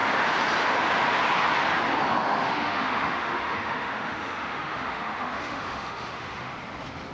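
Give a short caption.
A car driving past on the road.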